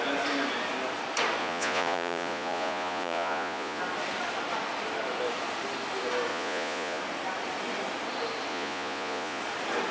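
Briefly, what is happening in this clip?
Indistinct, muffled voices over a steady background hiss.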